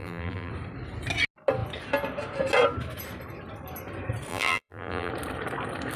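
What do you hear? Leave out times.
A metal plate lid and a ladle clink against a metal kadhai: a few sharp clanks.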